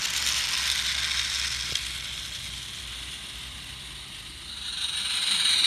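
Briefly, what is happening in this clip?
Small 16mm-scale garden-railway trains running on 32mm-gauge track, their wheels rattling over the rails.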